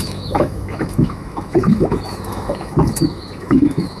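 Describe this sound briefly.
Handling noise from a freshly caught fish being unhooked by hand.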